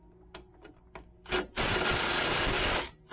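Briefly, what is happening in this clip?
Milwaukee M18 FUEL 3/8-inch compact cordless impact wrench hammering on a suspension bolt to loosen it.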